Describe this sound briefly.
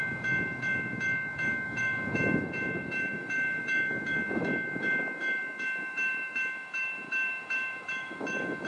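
Railroad crossing signal bell ringing steadily in an even pulse as an Amtrak locomotive approaches.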